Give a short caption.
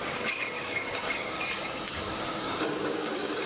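Servo-fed automatic circular-saw pipe cutting machine running: a steady mechanical din with a few metallic clinks.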